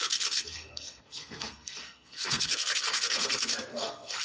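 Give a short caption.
A small metal part being rubbed by hand on an abrasive sanding disc.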